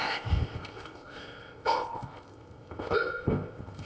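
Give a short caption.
Forceful exertion breaths and grunts from a lifter doing a heavy seated dumbbell shoulder press. A cluster of breaths, a grunt and a low thump come as the dumbbells are hoisted into position.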